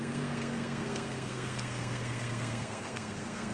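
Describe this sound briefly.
A car engine running at low speed as the car pulls in and stops.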